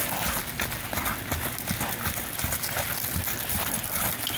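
Hoofbeats of a horse trotting on grass, dull thumps about three times a second.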